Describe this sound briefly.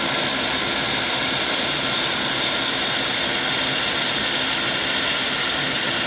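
Handheld laser welder running a wire-fed weld bead on an aluminum T-joint.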